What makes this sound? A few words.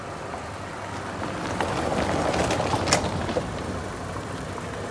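vehicle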